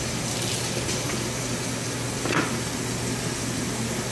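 Hands handling a raw whole chicken on a foam meat tray, with one sharp tap about halfway through, over a steady background hiss and low hum.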